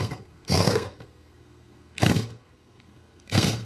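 Small electric motors of a HexBug Fire Ant remote-control robot ant whirring in four short spurts as it is driven across a tabletop.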